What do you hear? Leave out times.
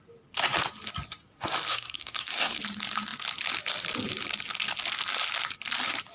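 A cardboard shipping box being opened by hand: packing tape cut and torn, cardboard flaps rustling and ripping, with scattered sharp clicks.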